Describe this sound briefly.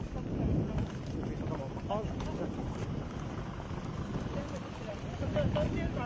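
Wind buffeting the camera microphone in a steady low rumble, with distant voices calling out a couple of times through it.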